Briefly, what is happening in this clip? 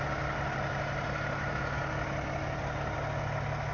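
Peterbilt semi truck's diesel engine idling steadily.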